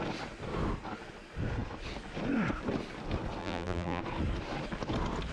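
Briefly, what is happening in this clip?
Mountain bike descending a rough dirt and stone trail: tyres rolling and scrabbling over the ground, with constant knocks and rattles from the frame, chain and suspension over bumps. Wind buffets the camera microphone throughout.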